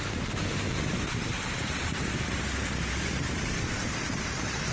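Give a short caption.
Waterfall water rushing and splashing down a rock face: a steady, even hiss with small scattered splashes.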